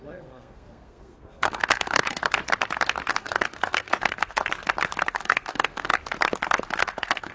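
A small group of people clapping, starting suddenly about one and a half seconds in and running on as a dense patter of hand claps until just before the end.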